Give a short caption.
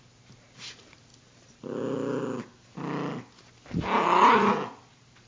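Maltese puppy play-growling while biting and tugging at a plush toy.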